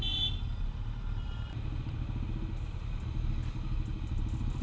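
Kawasaki Z900's inline-four engine running at low revs through a tight hairpin bend, a steady low rumble. A horn beep carries over into the very start.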